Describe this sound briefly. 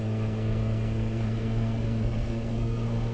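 BMW S1000RR inline-four motorcycle engine, run with no exhaust tip, holding a steady note at constant speed for most of the stretch.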